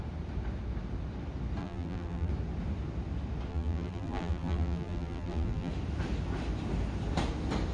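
New York City subway train pulling into an elevated station, a steady low rumble growing a little louder as it comes in. In the last few seconds its wheels clack sharply over the rail joints.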